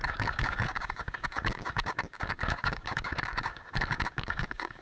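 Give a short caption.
Alpine skis scraping and chattering over hard, crusty, tracked snow in an irregular run of rasps and clatters, easing off briefly a few times.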